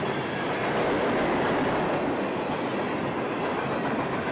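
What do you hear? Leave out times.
CSX freight cars rolling past close by: a loud, steady rumble and clatter of steel wheels on rail.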